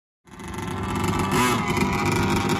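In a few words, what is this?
model boat engine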